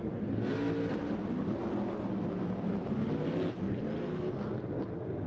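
Race car engines running nearby, a loud steady drone whose pitch shifts up and down.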